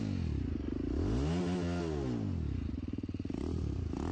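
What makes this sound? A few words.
motorcycle exhaust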